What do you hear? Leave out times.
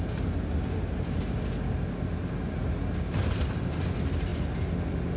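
City bus interior while driving: the bus engine running with a steady low hum, and road noise.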